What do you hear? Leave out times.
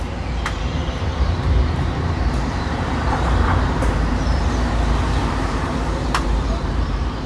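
City neighbourhood ambience: a steady low traffic rumble.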